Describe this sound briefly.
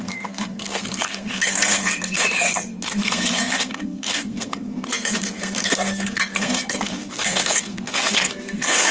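Raw blue swimmer crabs and wooden chopsticks clattering against a stainless steel bowl as the crabs are tossed with seasonings: a dense, irregular run of clinks and knocks.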